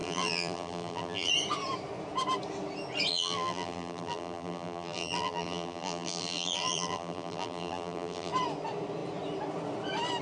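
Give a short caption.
Australian magpie making strange sounds.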